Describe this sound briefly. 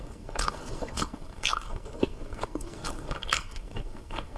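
Close-miked eating of a filled baked bun: biting and chewing with many sharp, wet mouth clicks and smacks.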